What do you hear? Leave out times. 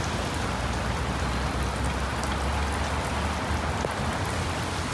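Steady rain falling.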